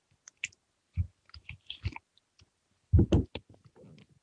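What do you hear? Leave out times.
Scattered light clicks and taps.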